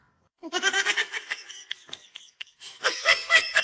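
Laughter in quick, high-pitched bursts. It starts after a brief silence and swells again near the end.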